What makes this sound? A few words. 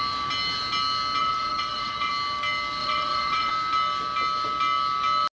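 steam whistle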